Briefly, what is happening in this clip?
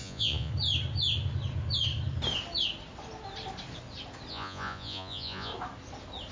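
Chickens in a farmyard: many short, falling peeps.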